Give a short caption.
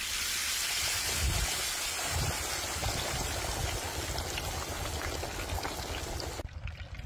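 Water splashing and sloshing in a steel bowl as a whole raw chicken is lifted, dunked and rubbed by hand, with many small wet squelches.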